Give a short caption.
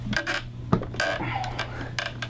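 A string of irregular knocks, clanks and short scrapes, as of hard objects being handled and set down, over a steady low hum.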